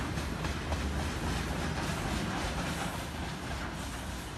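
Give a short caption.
Freight train wagons rolling past: a steady clatter of steel wheels on the rails.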